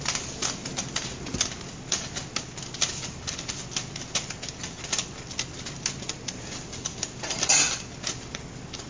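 Covered pot of rice boiling hard, giving irregular sharp clicks and pops over a faint hiss, with one loud click about seven and a half seconds in.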